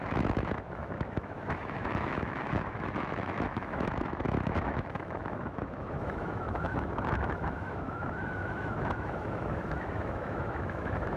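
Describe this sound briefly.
Wind rush buffeting the microphone of a moving vehicle, mixed with running scooter engine noise.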